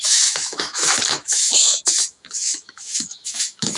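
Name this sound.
calf hooves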